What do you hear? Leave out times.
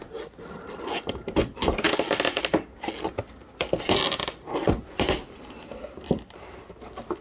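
Model-train packaging being handled: a clear plastic blister tray and paper insert rustling and scraping against the cardboard box, with sharp clicks. Comes in irregular bursts.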